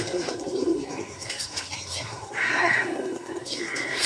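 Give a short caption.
Garlic cloves being peeled by hand, faint clicks and rustles of dry papery skin, with a few bird calls in the background.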